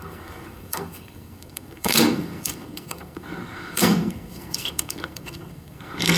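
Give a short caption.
Scattered metal clicks and clinks of a flathead screwdriver prying at the E-ring retaining clip on a Troy-Bilt walk-behind mower's front wheel axle and bracket, with a few louder sharp clacks spread through.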